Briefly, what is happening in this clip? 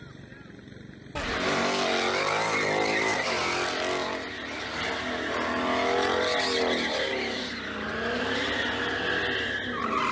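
Car engines revving and tyres squealing and skidding, mixed with voices.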